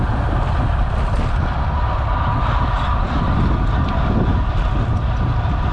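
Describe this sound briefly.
Wind rushing over the microphone of a road bike ridden fast in a race pack, with a steady whir from the bike's tyres and drivetrain.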